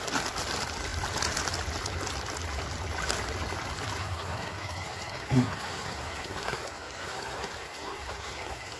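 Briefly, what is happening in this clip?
A stream running steadily.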